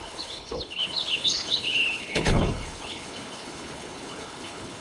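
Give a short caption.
Birds chirping over a steady background hiss.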